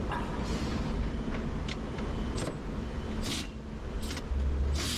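Steady low workshop rumble with a few scattered sharp clicks and knocks from hand tools working on the steering column bolts under the stripped dashboard. A loud hiss over a heavier low rumble starts in the last second.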